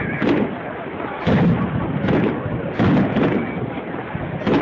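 Aerial firework shells bursting in a quick irregular string of sharp bangs, about six in five seconds, over a continuous background noise between them.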